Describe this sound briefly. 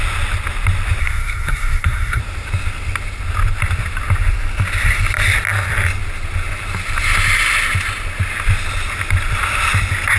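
Skis sliding and scraping over packed snow with wind rushing over a helmet-mounted GoPro, a steady swishing hiss with low rumble.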